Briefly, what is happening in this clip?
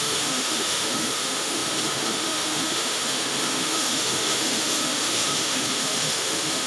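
Chicken sizzling on a hot ridged grill pan over a butane stove, a steady hiss while the pieces are basted.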